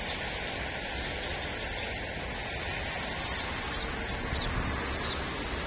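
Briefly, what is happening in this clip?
Steady wind blowing, with low rumble on the microphone, and a few short, high bird chirps scattered through it.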